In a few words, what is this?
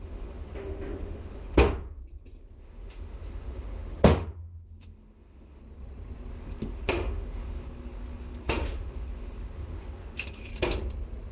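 pistol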